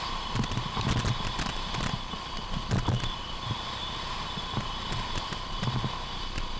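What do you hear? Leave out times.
Mountain bike rolling fast down a rough dirt track, knocking and rattling irregularly as it jolts over bumps and stones, with a few sharper knocks.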